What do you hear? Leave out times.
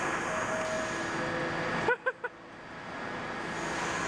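New York City subway train noise with a steady hum, growing steadily louder.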